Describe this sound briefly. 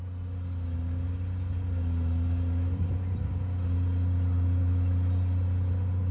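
Heavy diesel construction machinery running: a steady low engine drone that grows louder.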